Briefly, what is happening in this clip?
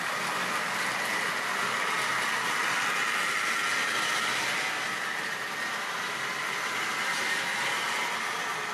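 Model railway train running.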